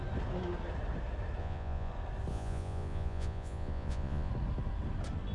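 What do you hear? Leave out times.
Wind buffeting the microphone while riding a Honda XR190L motorcycle, its single-cylinder engine running steadily underneath.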